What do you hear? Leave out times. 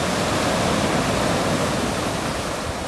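Sea surf.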